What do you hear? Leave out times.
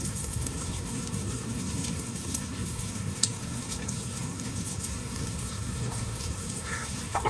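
Steady rain falling, with single drops ticking close to the microphone.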